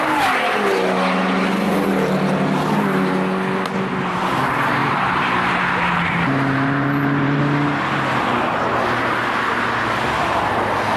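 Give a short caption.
Several modified car engines running and revving lightly as the cars drive off, their pitch holding and stepping up and down.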